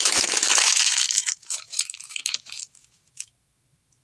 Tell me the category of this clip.
Sound effects > Human sounds and actions